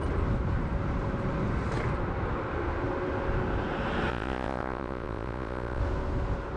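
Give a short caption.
Riding an electric scooter: wind rushes over the microphone under a steady whine from the Varla Eagle One's hub motors, its pitch drifting slightly with speed.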